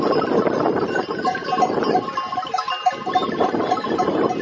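A flock of sheep and goats bleating, many calls overlapping in a continuous chorus.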